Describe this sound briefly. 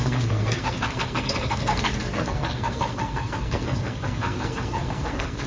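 Young police narcotics-detection dog panting quickly and rhythmically, faint.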